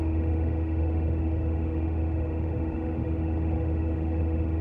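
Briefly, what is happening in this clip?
Jet airliner cabin noise at a window seat beside a turbofan engine on approach: a steady, loud low rumble with several constant hum tones from the engine running underneath.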